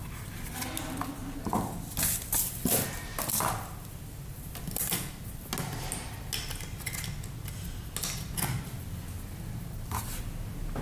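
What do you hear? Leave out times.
Close-up handling of packaging: a small cardboard box opened and a foam-plastic wrapping crinkled and pulled off a small UV nail lamp, with scattered sharp clicks and taps.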